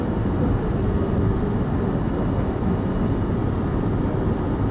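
Steady low rumble and hiss of railway station background noise, with a faint steady high whine on top and no distinct events.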